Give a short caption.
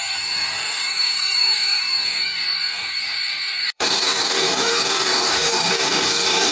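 Steam locomotive standing in steam, hissing steadily with an even high whine over the hiss.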